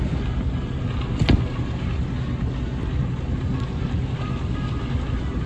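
Steady low rumble with one sharp knock about a second in.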